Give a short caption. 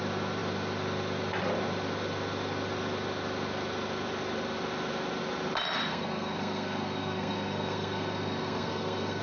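Injection moulding machine running with a steady hum while it moulds soft rubbery grommets.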